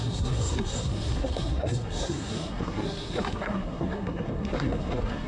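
Wind buffeting the microphone over water lapping against a jet ski's hull, with scattered short clicks and knocks. A faint steady high tone runs underneath and stops about three seconds in.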